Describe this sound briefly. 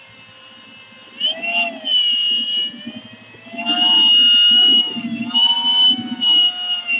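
Cordless drill spinning a buffing pad over fresh paint, its motor whine rising and falling in spurts as the trigger is worked.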